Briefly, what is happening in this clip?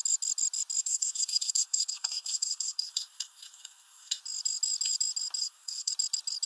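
Small birds at a sunflower-seed feeder, great tits and a European goldfinch, make scattered sharp clicks and taps as they peck and crack seeds on the feeder tray.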